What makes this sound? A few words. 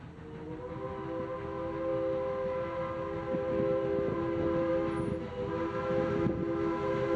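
steam train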